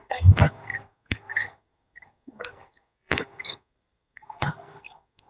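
A few scattered sharp clicks and knocks close to a clip-on lavalier microphone, the loudest with a dull thump about half a second in: handling and clothing noise on the mic.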